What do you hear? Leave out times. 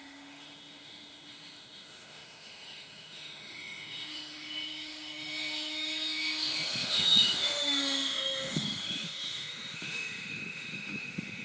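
Parkzone P-47 electric RC plane's motor and propeller whining steadily in flight.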